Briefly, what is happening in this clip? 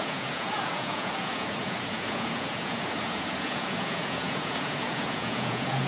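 Steady rush and patter of a fountain: thin water jets arcing from frog statues into a shallow pool, with water running down a tiled wall.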